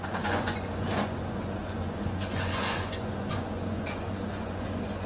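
Kitchen clatter: scattered clinks and knocks of dishes and utensils, busiest around the middle, over a steady low hum.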